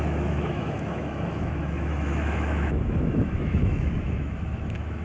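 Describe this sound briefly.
Wind buffeting a camcorder microphone outdoors.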